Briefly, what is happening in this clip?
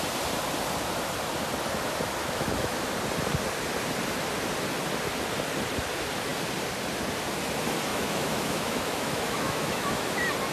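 Ocean surf breaking and washing up onto a sandy beach: a steady rushing of waves.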